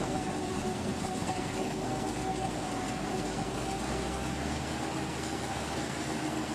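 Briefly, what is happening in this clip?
Krone Big X 700 self-propelled forage harvester running under load while chopping standing maize, a loud steady mechanical din with steady whining tones through it, together with a tractor engine running alongside.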